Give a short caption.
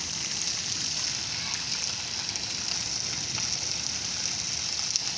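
Heavy rain.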